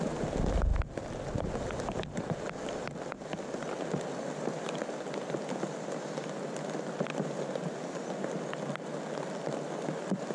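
Steady rustling and crackling of dry plant material, peppered with small clicks, with a low bump about half a second in.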